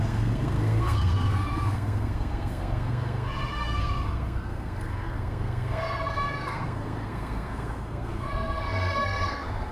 Soundscapes > Urban
In front of a school in Zanzibar City
School break in Zanzibar City. Many schoolchildren are calling out at once, the busy street can be heard, and it is windy. Recorded with an Olympus LS-14.
students, ambience, people, atmos, Africa, city, street, traffic, field-recording, school, cars, atmosphere